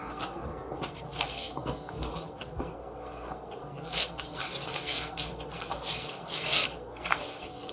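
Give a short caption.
A person chewing a mouthful of sushi up close, with small irregular clicks throughout.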